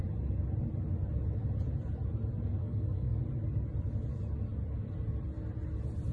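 Steady low rumble of background noise, with a brief scuff of a foam yoga mat being handled near the end.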